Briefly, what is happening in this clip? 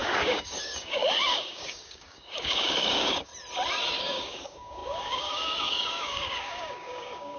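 Electric motor and drivetrain of a Traction Hobby scale RC rock crawler whining. The pitch rises and falls again and again as the throttle is worked, over a steady thin high whine, with a few sharp knocks from the rocks.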